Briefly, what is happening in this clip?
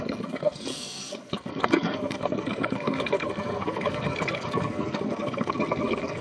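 Scuba diver breathing through a regulator underwater.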